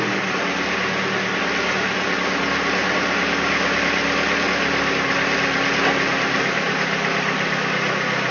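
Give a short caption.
Ford Focus engine running.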